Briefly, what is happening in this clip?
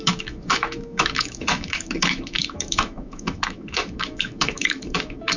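Close-miked mouth sounds of eating a soft, jelly-like pudding from a spoon.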